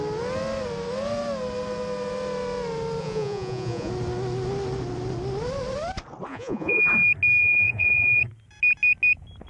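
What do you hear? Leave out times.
FPV quadcopter's electric motors whining, the pitch swelling up and down with the throttle.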